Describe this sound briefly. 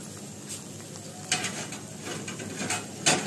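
Potato vadas in gram-flour batter deep-frying in a steel kadhai of hot oil: a steady sizzle.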